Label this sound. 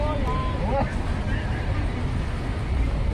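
voices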